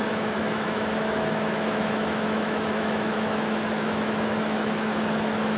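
Steady low electrical hum over an even hiss: background noise of the recording.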